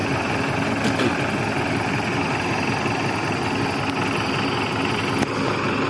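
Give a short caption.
Mahindra tractor's diesel engine idling steadily.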